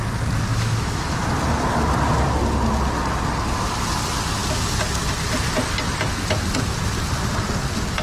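Bacon and frozen hash browns sizzling on a Blackstone flat-top griddle over a steady low rumble. In the second half a metal spatula clicks and scrapes against the griddle's steel top several times.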